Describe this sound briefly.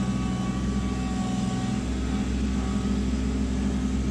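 Kubota LX2610 compact tractor's three-cylinder diesel engine running steadily as it works.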